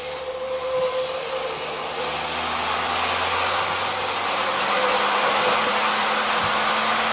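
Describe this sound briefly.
Racing truck's turbo-diesel engine heard from inside the cab, running hard under full throttle.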